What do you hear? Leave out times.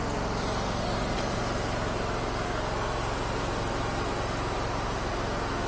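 Wood-Mizer LT35 bandsaw sawmill running steadily, its dull band blade sawing a kiln-dried red oak board on the resaw attachment.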